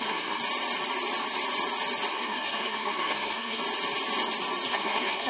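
A steady, loud rushing noise playing from a vinyl comedy LP on a turntable, unbroken and without speech.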